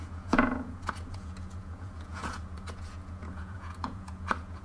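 Light handling noise of a smartphone being worked out of its snug cardboard box tray: a few soft scrapes and taps of card, the strongest about half a second in, over a steady low hum.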